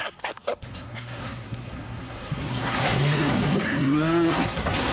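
Car engine running, then revving up hard with a climbing pitch from about three seconds in, as the car is driven flat out over rough dirt and grass. A few sharp knocks sound in the first second.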